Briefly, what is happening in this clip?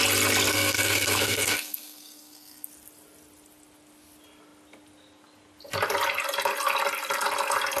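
Water from a small submersible pump's hose pours and splashes into a plastic bucket over the pump's low hum.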